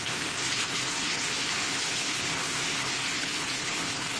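Hot water poured in a thin stream into a pan of toasted noodles in hot butter and olive oil, hissing and sizzling steadily as it hits the hot fat.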